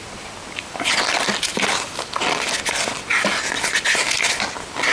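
Paper brochure pages being flipped and handled: an irregular run of rustles and crinkles starting about a second in.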